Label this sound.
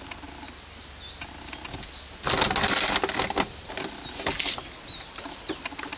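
rustling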